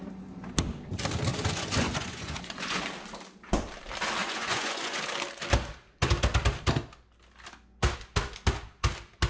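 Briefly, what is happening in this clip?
Kitchen handling noises: a string of knocks and clatters as things are picked up and set down and a utensil drawer is opened.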